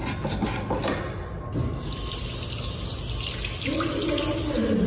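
Tap running water onto hands at a washbasin, starting about two seconds in after a couple of faint clicks, with a faint low hum in the last second.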